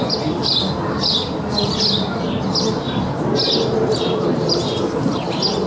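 Barn swallow twittering: a string of short, high chirping notes coming irregularly, one to two a second, over a faint steady low hum.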